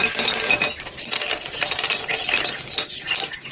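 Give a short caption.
Steel pieces clinking and knocking as they are handled.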